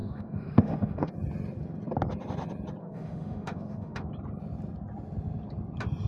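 Outrigger boat's engine running steadily with a low hum, with a few light knocks.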